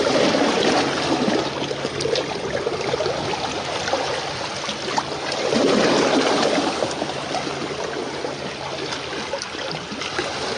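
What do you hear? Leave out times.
Small waves lapping and splashing at the water's edge in uneven surges.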